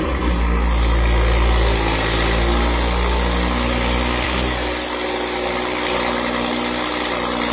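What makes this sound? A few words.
car exhaust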